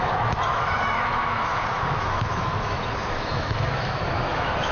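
Volleyball being played in a gym: a few sharp slaps and thuds of the ball being hit, over the steady echoing din of the hall.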